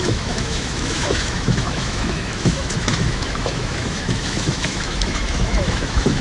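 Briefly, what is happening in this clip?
Many wooden canoe paddles stroking through the water, an irregular run of splashes and knocks from a crew of paddlers pulling together.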